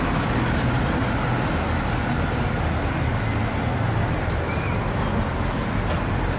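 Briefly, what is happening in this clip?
Steady low rumble of road traffic or a running vehicle, with faint voices in the background.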